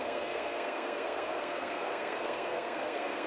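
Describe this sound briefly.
Wire rod hot rolling mill stands running as they roll glowing steel bar: a loud, steady machine noise with a few faint steady whining tones in it.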